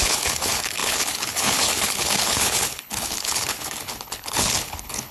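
Clear plastic bag crinkling and rustling unevenly as hands pull it open and slide it off a stack of cards.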